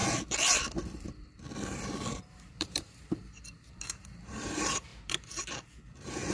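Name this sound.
chainsaw file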